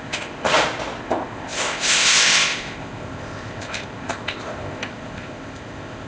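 Hand work on a motorcycle spark plug and its socket at the cylinder head: a knock, a brief hiss, then a few light metal clicks as the plug is threaded back in.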